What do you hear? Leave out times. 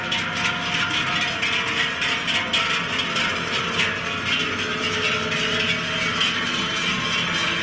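Many large cowbells (Treicheln) hung on a passing herd of cows, clanging together in a continuous, dense jangle of overlapping tones.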